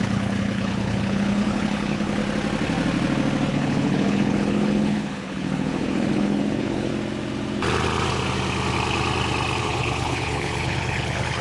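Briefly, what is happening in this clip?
Mercedes-Benz off-road trial truck's diesel engine working under load on steep dirt, its note rising and falling with the throttle.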